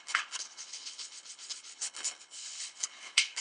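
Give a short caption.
Black pepper and salt dispensed from their containers onto a bowl of flour: a quick run of fine scratchy ticks.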